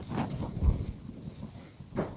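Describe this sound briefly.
Scattered small clicks, knocks and rustles of art supplies being handled at an easel, with a few brief low sounds in between.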